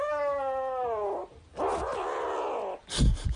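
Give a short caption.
A domestic cat yowling in three long, drawn-out, wavering calls.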